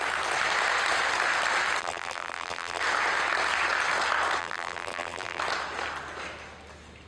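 Audience applauding, dense and steady at first, then dying away over the last two or three seconds.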